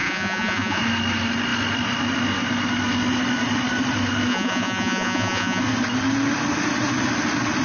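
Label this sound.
mixer grinder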